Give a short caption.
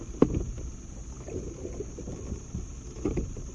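Scattered sharp clicks and knocks of fishing tackle being handled in a small boat, over a steady high-pitched insect drone.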